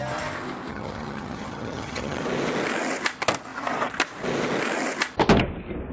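Skateboard wheels rolling on asphalt, then several sharp clacks as the board is popped and hits a wooden box ledge, the loudest knock about five and a half seconds in. A rough scraping follows as the board slides along the wooden ledge.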